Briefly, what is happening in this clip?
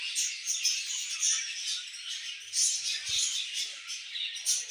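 A colony of budgerigars chattering and warbling, a dense continuous twitter of many birds at once.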